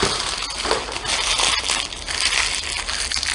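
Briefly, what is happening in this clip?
Cardboard retail box and its packaging being handled and opened by hand: crinkling and rustling, with scattered sharp clicks and knocks.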